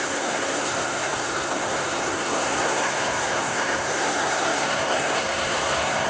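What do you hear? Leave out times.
Electric heat gun running steadily, its fan blowing hot air to shrink marine heat-shrink tubing over wire crimps.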